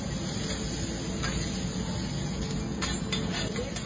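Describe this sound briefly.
Food sizzling steadily on a hot teppanyaki steel griddle.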